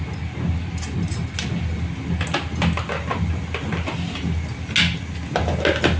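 Mustard seeds and urad dal frying in hot oil in an aluminium pressure cooker, the mustard seeds beginning to pop: scattered sharp pops from about two and a half seconds in, getting more frequent, with one loud pop about four and a half seconds in. A steady low hum runs underneath.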